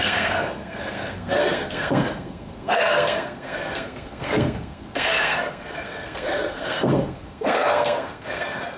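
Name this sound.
breathing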